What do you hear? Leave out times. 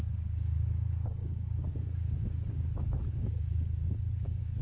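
Car engine idling, a steady low drone that holds even throughout.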